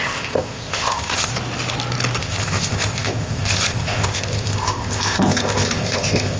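Aluminium foil crinkling faintly as a foil-wrapped fish packet is opened by hand, with scattered small rustles and clicks.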